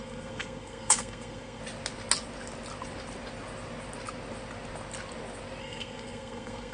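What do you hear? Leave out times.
Close-up eating sounds of someone chewing fried chicken and rice.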